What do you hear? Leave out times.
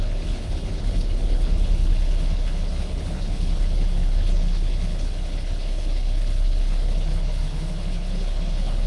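Low horror-film ambience rumble that builds slowly in loudness.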